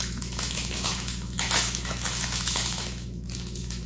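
Candy bar wrapper crinkling as it is handled in the hands, a run of crackles that is loudest about two seconds in.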